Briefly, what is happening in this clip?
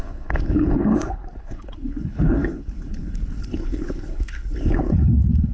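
Water gurgling and sloshing as heard underwater.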